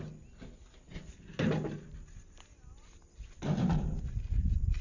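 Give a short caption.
Scattered sharp knocks and clicks.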